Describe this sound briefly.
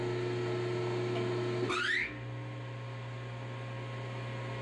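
Hollymatic 4000 mixer grinder running empty on test, its motors humming steadily while the mixing paddles turn in the stainless hopper.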